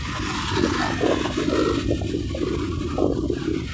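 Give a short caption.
Wind buffeting the handlebar-mounted phone's microphone on a moving bicycle: a loud rushing noise that swells and fades unevenly.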